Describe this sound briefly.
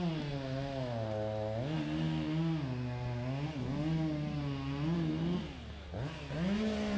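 Chainsaw running, its engine revving up and down repeatedly.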